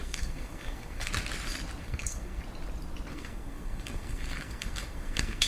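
Close-miked chewing of cheesy loaded tater tots: irregular wet mouth sounds and small smacks, with a brief louder burst about one and a half seconds in.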